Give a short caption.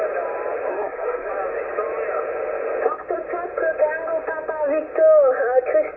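Shortwave voice reception on a Yaesu FT-991A tuned to 7.167 MHz in the 40-metre band, with the thin, narrow sound of single-sideband radio.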